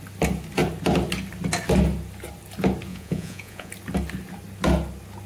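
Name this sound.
potato masher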